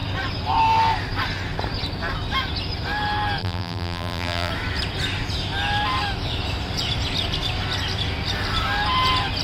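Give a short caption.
A flock of domestic geese honking.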